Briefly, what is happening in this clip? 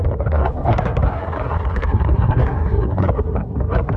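Strong wind buffeting the phone's microphone, a loud, irregular gusting noise.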